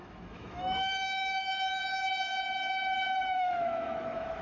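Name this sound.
train horn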